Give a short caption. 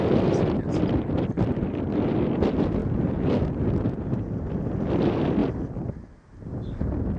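Wind buffeting the camera microphone, a loud gusting rumble with brief lulls.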